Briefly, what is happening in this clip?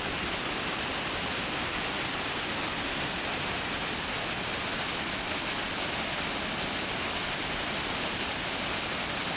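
Tall mountain waterfall and its cascade over boulders: a loud, steady rush of falling water that does not change.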